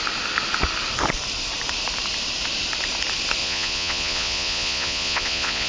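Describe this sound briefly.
Rain: a steady hiss with many drops tapping irregularly on the camera.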